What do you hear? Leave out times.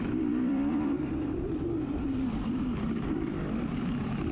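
Racing engines running at high revs, their pitch repeatedly climbing and falling as they accelerate and back off.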